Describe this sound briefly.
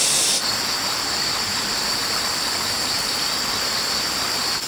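Steady hiss of water running along a shallow earth ditch, with forest background noise, changing abruptly several times.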